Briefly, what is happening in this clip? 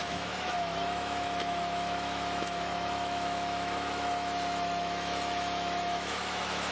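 Log splitter running steadily with a constant whine and drone, while the wood cracks and splinters as the log is forced through the wedge.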